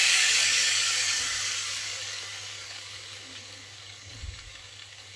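Rice-flour batter hitting hot coconut oil in a pan, sizzling. The sizzle fades steadily over the first few seconds as the batter settles, with a faint low hum underneath.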